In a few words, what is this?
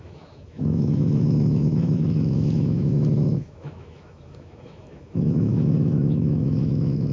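dog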